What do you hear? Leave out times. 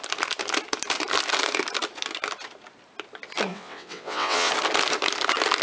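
Parchment paper crinkling and rustling as crisp, dehydrated chips are peeled off it, in three bouts with short pauses between.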